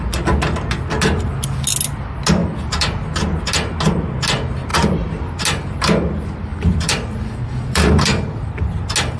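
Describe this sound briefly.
Socket ratchet wrench clicking in quick runs as a nut is worked on a steel stove-door fitting.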